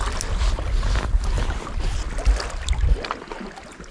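Wind rumbling on the microphone over sea water washing against rocks, with scattered light ticks; the rumble eases about three seconds in.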